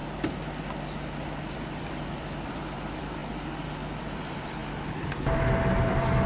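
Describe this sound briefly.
Steady low rumble of a car driving.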